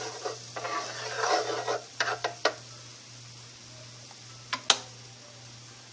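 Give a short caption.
Minced garlic frying lightly in melted butter in a nonstick pan.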